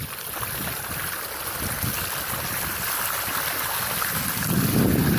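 Wind buffeting the microphone and the hiss of bicycle tyres running through water on a flooded road while riding; the rumble grows louder about four and a half seconds in.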